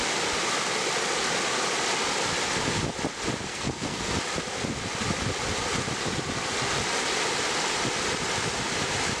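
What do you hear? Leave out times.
Mountain river rushing steadily over granite through a small white-water cascade.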